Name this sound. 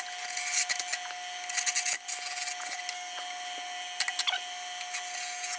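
wood lathe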